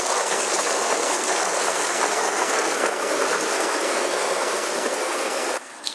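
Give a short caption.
Live-steam Gauge 1 model locomotive running with its train.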